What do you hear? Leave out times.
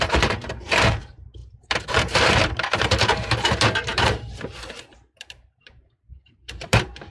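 Gloved hands handling a motherboard and parts inside a desktop PC case: uneven bursts of clicks, rattles and scraping of plastic and metal, with short pauses between them.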